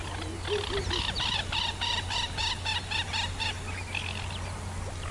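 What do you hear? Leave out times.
Wetland animal calls.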